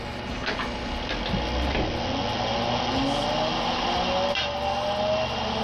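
Homemade electrostatic motor's clear acrylic vane rotor spinning with a steady whirring hiss, its faint hum slowly rising in pitch as it gains speed. Several sharp snaps sound through the whirr, most in the first half.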